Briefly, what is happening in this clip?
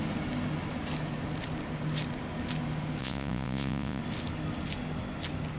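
Passenger coaches of a night train rolling slowly past a station platform, with a steady low hum.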